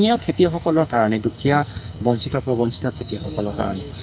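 A man speaking, with a faint steady high-pitched insect chirring behind the voice.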